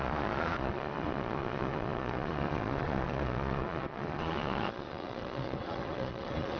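Steady engine and road noise heard from inside a moving vehicle, easing slightly about five seconds in.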